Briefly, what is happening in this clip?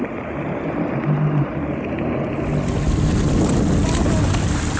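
Jet ski engine running under way, with wind buffeting the microphone and water rushing past the hull.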